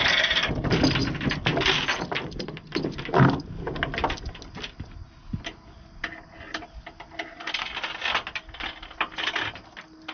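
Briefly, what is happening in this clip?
Steel tie-down chains being handled and threaded to secure a dozer on a trailer: many short metallic clinks and knocks.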